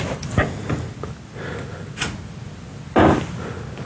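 Mostly quiet, with a few faint scattered clicks from an electric guitar being handled, and a short rustle about three seconds in.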